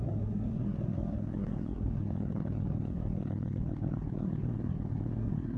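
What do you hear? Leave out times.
Triumph Scrambler 1200 XC's parallel-twin engine heard from the rider's seat.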